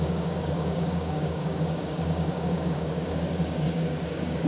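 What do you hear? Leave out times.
A turmeric-coated fish head frying in hot oil in an iron wok.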